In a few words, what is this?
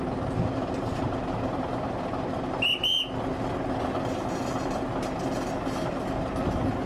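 whistle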